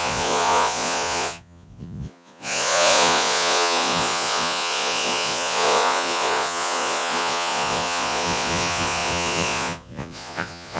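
Corded Makita electric chainsaw running as it rip-cuts lengthwise along a wooden plank. The steady sawing breaks off for about a second one and a half seconds in, then resumes and stops shortly before the end, leaving a few faint clicks.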